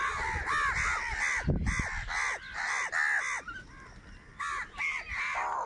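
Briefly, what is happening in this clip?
A flock of house crows cawing, many harsh caws overlapping in busy bursts with short lulls between.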